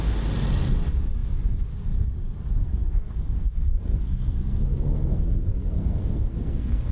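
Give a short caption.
Classic car engines running: a steady low engine drone.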